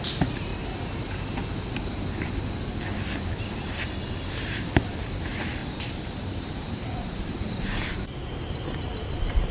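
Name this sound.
insects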